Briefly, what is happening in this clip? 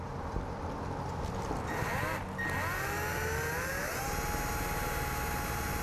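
Milwaukee cordless drill boring a 23/64 in. hole through a switch blank.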